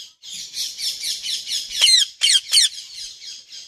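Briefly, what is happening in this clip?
Indian ringneck parakeet calling.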